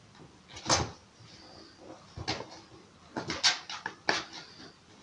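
A kitten's paws and claws scrabbling and scratching at a cardboard box, a few short scrapes and bumps separated by quiet.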